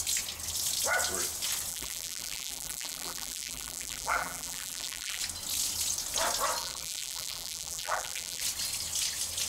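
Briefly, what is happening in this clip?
Garden hose spraying water over a dog's coat and splashing onto wet concrete, a steady faint hiss.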